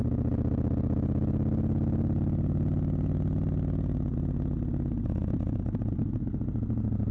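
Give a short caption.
Triumph Scrambler 1200 XC's 1200 cc parallel-twin engine running as the motorcycle slows.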